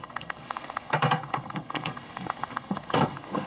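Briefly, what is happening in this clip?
Scattered small clicks and metallic taps of a screwdriver on a snowmobile's battery terminals as the battery is connected, with a few louder knocks.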